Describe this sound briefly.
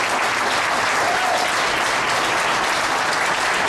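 Audience applauding steadily.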